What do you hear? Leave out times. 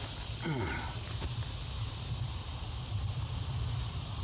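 Insects chirring steadily and high-pitched, with a low hum of road traffic underneath.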